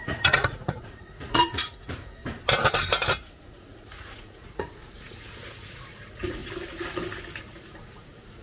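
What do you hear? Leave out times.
Chickens clucking and a rooster crowing, with scattered sharp knocks.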